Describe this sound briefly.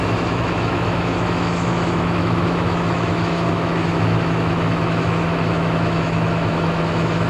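Truck's diesel engine running steadily at a raised idle of about 1200 rpm while the air compressor builds brake air pressure.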